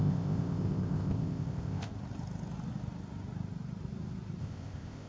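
Steady low rumble of a running engine.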